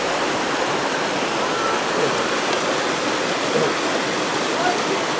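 Creek water rushing over rocks through a small rapid, a steady wash.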